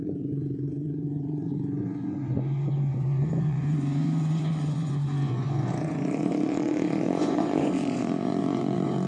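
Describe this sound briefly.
Homemade trail motorbike engine running and revving, its pitch rising and falling several times.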